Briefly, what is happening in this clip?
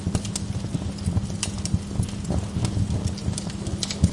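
Wood fire of glowing embers and charred logs crackling, with irregular sharp pops and snaps over a low steady hum.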